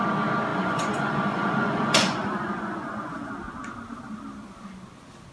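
The cooling fans of a rack-mount RAID disk array whine steadily until its power-supply switches click off, faintly about half a second in and sharply about one and a half seconds in. The fans then spin down and fade away as the array shuts off.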